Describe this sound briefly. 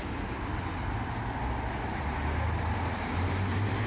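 Flexity low-floor tram running close by at low speed, a low hum and rumble that grows louder.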